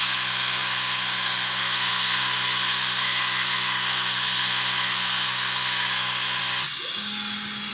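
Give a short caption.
Creality Falcon2 22W diode laser engraver running while it cuts a test grid in plywood: a steady hiss of its air assist and fan over a low hum.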